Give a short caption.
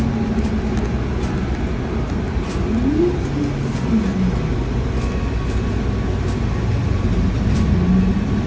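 City bus under way, heard from inside: a steady engine and road rumble.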